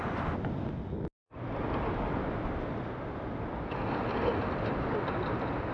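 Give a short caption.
Steady rushing of a fast river running over whitewater rapids.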